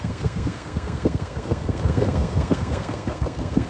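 Jeep Wrangler JK driving slowly up a rough dirt trail: a low steady rumble with many irregular knocks and rattles.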